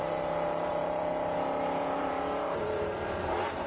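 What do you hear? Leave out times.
Mercedes-Benz SL63 AMG's V8 engine heard from inside the cabin, driven hard on a track.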